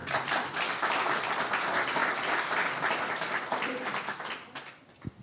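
Audience applauding, starting at once and dying away about four and a half seconds in.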